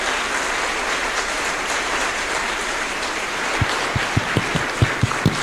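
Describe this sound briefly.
An audience applauding steadily after a lecture ends.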